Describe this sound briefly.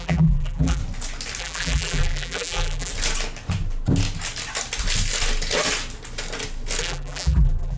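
Stacks of trading cards being handled and sorted by hand: repeated rustling and sliding of cards against each other, with a few soft knocks of the stacks on the table.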